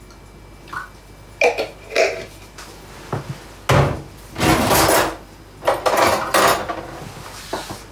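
Kitchen handling sounds: a few light taps, then a sharp knock about four seconds in, followed by short clatters and rustles of items being moved, as a bottle of Worcestershire sauce is fetched from storage.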